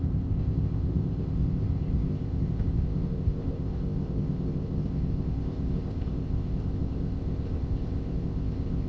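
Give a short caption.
Airbus A320-232's two IAE V2500 turbofans running at idle while the jet taxis, heard inside the cabin as a steady low rumble with a faint even hum on top.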